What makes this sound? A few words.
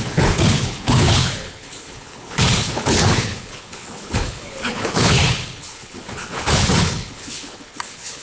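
judo mat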